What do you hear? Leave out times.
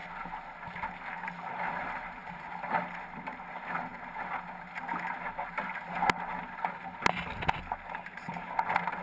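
Water rushing and splashing along the hull of a 505 sailing dinghy under way, a steady wash of noise.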